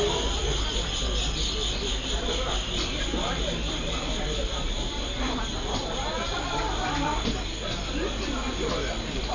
Sound of crickets, Antique Market, Pet and bird market, Binaural recording, Zoom H6+ Soundman OKM II
Huangpu, Shanghai, China, 3 December